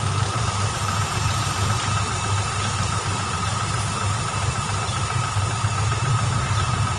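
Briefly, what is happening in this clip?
An engine idling steadily, a low pulsing hum with a constant thin whine above it and an even hiss.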